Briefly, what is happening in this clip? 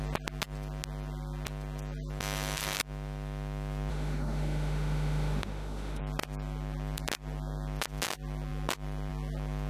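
Steady electrical mains hum in the recording, broken by irregular sharp crackles and pops about a dozen times. No voice comes through.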